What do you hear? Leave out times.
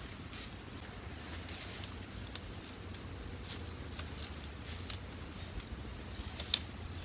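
Leafy branches rustling and twigs clicking and snapping as they are worked into a bent-stick shelter frame, in scattered short, sharp bursts over a faint background.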